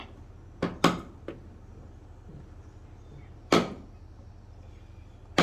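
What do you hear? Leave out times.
Hammer striking a wood chisel as it cuts into a piece of wood.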